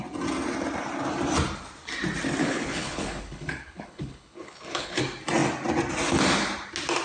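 Cardboard shipping box scraping and rustling as it is turned over on a steel scaffold plank, with a utility knife slicing through the box's packing tape. There are a few sharp knocks along the way.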